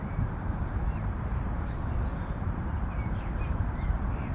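Outdoor wind rumbling on the microphone, with small birds chirping faintly above it. A quick run of about six high notes comes about one and a half seconds in.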